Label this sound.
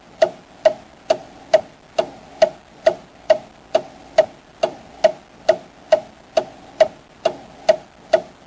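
clock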